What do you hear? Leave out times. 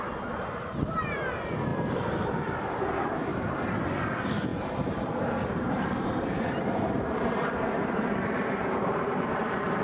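Four Blue Angels F/A-18 Hornet jets in diamond formation passing overhead.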